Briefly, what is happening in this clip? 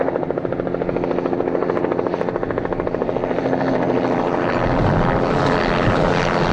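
Rally car's turbocharged four-cylinder engine at high revs, its pitch climbing and dropping again and again as it runs through the gears.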